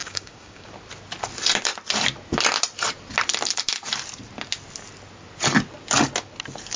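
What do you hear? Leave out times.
Fingers pressing, poking and stretching thick glossy slime with foam beads mixed in, giving irregular sharp pops, clicks and crackles in clusters.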